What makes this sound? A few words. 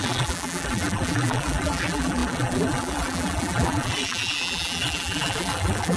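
grilling meat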